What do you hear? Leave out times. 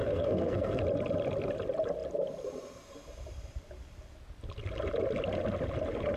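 A scuba diver breathing through a regulator underwater.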